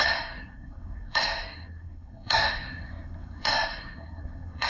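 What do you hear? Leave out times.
Slow metronome beats for a Minute of Silence.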